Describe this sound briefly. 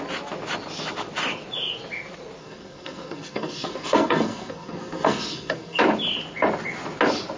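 Cloth and scouring pad rubbing over the enamel top and burner ring of an old electric hot plate.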